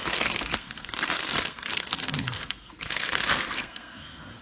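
Clear plastic packaging bag crinkling and rustling as it is handled and pulled off a paint sprayer gun, in irregular bursts that die down near the end.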